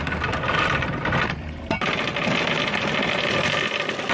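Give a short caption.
Old steel anchor chain rattling and clinking link on link as it is hauled hand over hand out of the boat's anchor locker.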